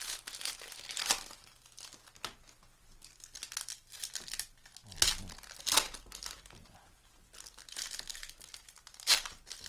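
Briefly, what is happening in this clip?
Foil wrappers of Panini Ascension basketball card packs being torn open and crinkled by hand, in irregular sharp crackles and rustles.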